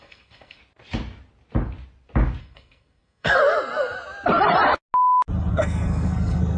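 Three dull thunks, then a loud, shifting burst of sound and a short steady beep. From about five seconds in, a car engine idles steadily.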